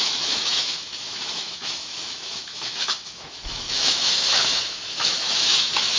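Rummaging: a steady rustling and light rattling of things being pushed around while someone searches for a toy, swelling and fading, louder in the second half, with a couple of faint clicks.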